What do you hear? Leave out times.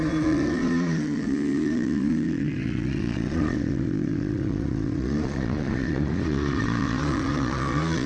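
Single-cylinder four-stroke engine of a Kawasaki KLX dirt bike, heard from on board, revving up and falling back again and again as the rider works the throttle and gears.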